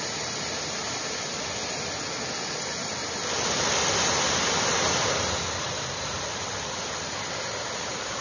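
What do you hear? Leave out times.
Small creek waterfall and rapids rushing steadily.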